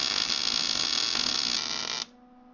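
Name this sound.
welder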